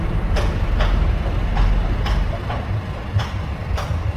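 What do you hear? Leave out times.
An engine running low and steady, with scattered short knocks and clicks over the rumble.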